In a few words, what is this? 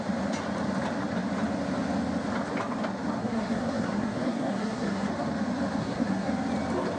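machine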